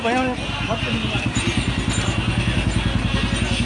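Motorcycle engine running close by, a rapid, even pulse of about a dozen beats a second, coming in about a second in and holding steady.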